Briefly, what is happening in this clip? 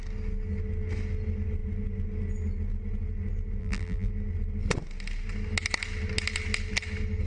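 Heavy armoured vehicle's engine running steadily close up.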